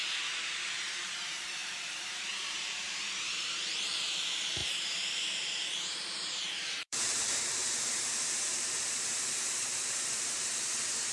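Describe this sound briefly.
Lance-type snowmaking guns spraying, a loud steady hiss of compressed air and water whose tone slowly sweeps up and down.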